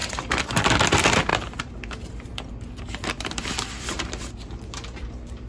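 Hands handling a new chainsaw starter pull rope: a sharp knock at the start, a burst of quick clicks and rustling about half a second in, then fainter rustling.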